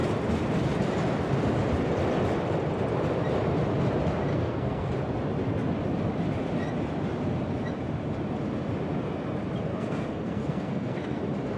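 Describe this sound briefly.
Freight train of auto rack cars rolling past at steady speed: a continuous rumble of steel wheels on rail, with wheels clicking over rail joints.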